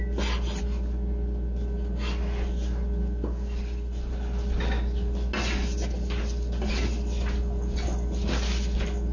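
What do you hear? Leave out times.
Knife cutting cooked chicken breast on a cutting board: irregular knocks and scrapes.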